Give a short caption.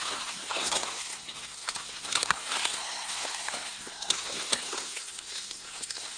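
Water splashing and sloshing: fish thrashing in a drawn-in seine net in shallow pond water, with many small irregular splashes.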